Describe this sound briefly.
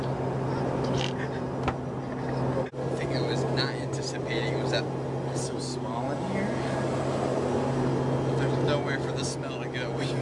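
Steady low drone of an airliner's cabin heard from inside the aircraft lavatory, with scattered small clicks over it. A baby's faint laughs and babbling come and go.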